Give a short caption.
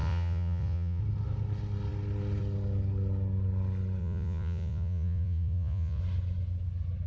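Antonov An-2 biplane's nine-cylinder Shvetsov ASh-62 radial engine and propeller at takeoff power as it lifts off and climbs away.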